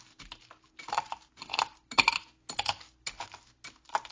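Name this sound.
kitchen utensils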